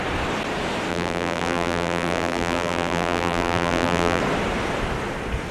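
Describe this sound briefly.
Water sloshing and splashing beside a kayak, with several sharp splashes, while a big red drum is held over the side.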